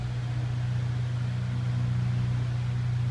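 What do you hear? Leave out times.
Four-cylinder 30 kW diesel generator running steadily under load, a low hum.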